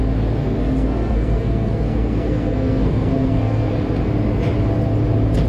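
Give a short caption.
Chairlift terminal machinery running with a steady low hum and rumble.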